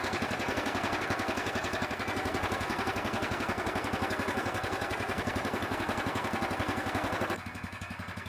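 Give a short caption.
A portable band sawmill's small horizontal-shaft gas engine runs steadily.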